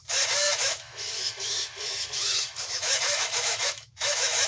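Standard-size RC servos, powered from a 1S 3.7 V LiPo, whirring through a series of quick moves: several short bursts of gear-motor whine, each under a second or so, with brief pauses between them.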